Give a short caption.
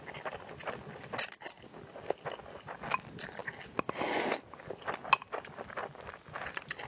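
Close-miked mukbang eating of spicy instant noodles: wet chewing and mouth clicks throughout.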